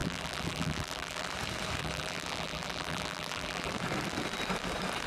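Steady rain with many small drop hits, over a low rumble from the idling diesel engine of a Class 121 'bubble car' railcar.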